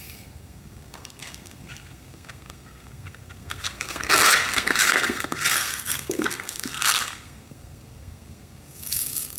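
Loose plastic sequins poured from a plastic container into a palm, a dense crinkly rattle lasting about three seconds, followed a couple of seconds later by a brief, lighter sprinkle as they are scattered.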